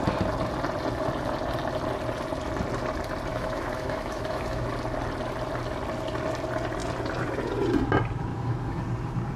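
Pot of curry chicken simmering on an electric stovetop, a steady bubbling hiss. About eight seconds in the pot lid is set down with a single sharp clink, and the hiss is a little quieter after it.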